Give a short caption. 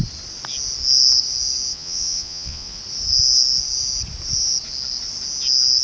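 A steady chorus of insects chirping in the grass, a high, fast-pulsing trill that never stops, with a few low rumbles now and then.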